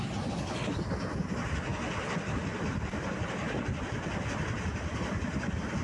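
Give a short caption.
ICF passenger coach running at speed: a steady, loud rumble of its wheels and bogies on the track, heard from the open doorway of the first coach behind the electric locomotive.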